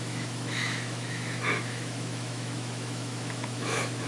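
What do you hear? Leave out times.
Fingers rummaging through dry Cheerios in a plastic bowl.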